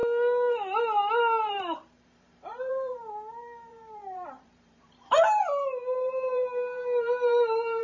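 Siberian husky puppy howling: three long howls, each dropping in pitch as it trails off. The second is quieter, and the third starts with a quick upward sweep.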